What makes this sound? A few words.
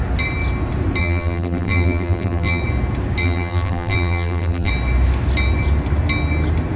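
crossing bell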